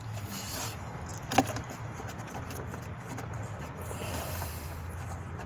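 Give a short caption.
Scattered knocks, clicks and rustles of a phone being handled and set down against the car, with a steady low hum in the background.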